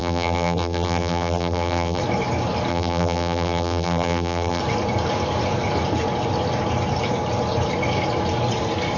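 Aquarium water trickling and dripping steadily, as from a filter's outflow, over a constant thin hum.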